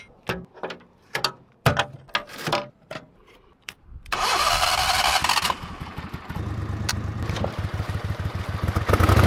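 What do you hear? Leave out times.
Boat trailer hand winch clicking irregularly as it is worked.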